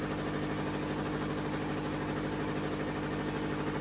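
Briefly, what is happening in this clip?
The engine driving a small bandsaw sawmill runs at a steady, unchanging speed, a constant mechanical hum.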